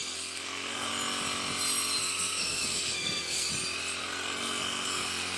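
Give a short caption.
Petrol brush cutter running and cutting through tall grass.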